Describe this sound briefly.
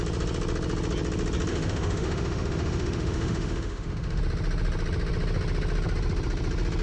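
A two-wheel walking tractor's single-cylinder diesel engine runs steadily under load with a loud, knocking chug while it pulls a loaded trailer over a rough dirt track.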